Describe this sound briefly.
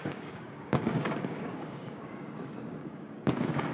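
Aerial fireworks shells bursting some way off: several sharp bangs.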